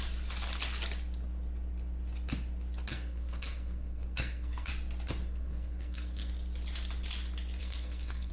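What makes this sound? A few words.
card pack wrapper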